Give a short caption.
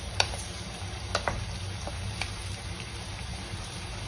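Meat simmering in broth and oil in a nonstick pan, giving a steady sizzle. A wooden spatula stirs it, with a handful of short sharp knocks against the pan scattered through.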